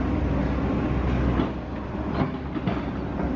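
Stroller wheels rolling over rough asphalt: a steady low rumble with a few sharp clacks and rattles from the frame.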